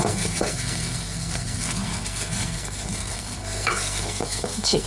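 Gloved hands rubbing an oily marinade into a whole fish in a glass baking dish: wet squishing and smearing, with a few short, sharper sounds near the start and again about four and five seconds in.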